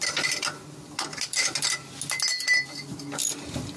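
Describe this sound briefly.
Socket ratchet clicking in repeated runs of quick clicks as a rear brake caliper bolt is turned by hand.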